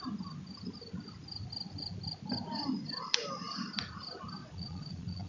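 A cricket chirping steadily, a high pulse repeating about four or five times a second. Underneath is low rustling, with two sharp clicks about three and three and a half seconds in.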